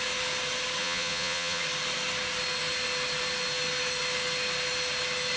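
Shop vac running steadily and a little loud, with a constant whine over its rushing air, pulling air down through a colander-and-cardboard-box cooling tray to cool freshly roasted coffee.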